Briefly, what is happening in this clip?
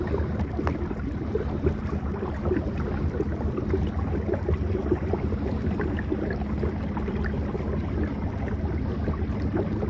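Water gurgling and lapping along the hull of a motor-driven kayak under way, with the motor's steady hum underneath.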